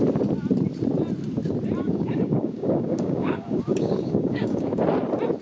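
A pair of driving ponies' hooves beating on turf and a marathon carriage's wheels rattling as it is driven at speed through the obstacle, a dense steady clatter, with voices calling over it.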